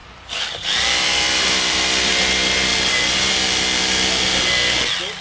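Hammer drill with a long masonry bit boring into a brick wall's mortar joint. The drill comes up to speed about half a second in, runs steadily for about four seconds, then winds down near the end.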